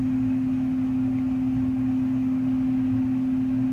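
A steady electrical hum: one unchanging low tone that holds without a break.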